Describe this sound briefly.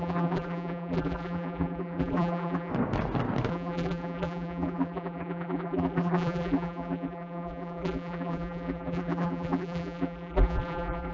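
Fireworks display: a dense, continuous run of shell bursts and crackling with heavier booms among them, loud throughout.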